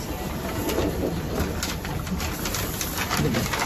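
Light clicks and rustles from a clear plastic pet carrier and papers being handled.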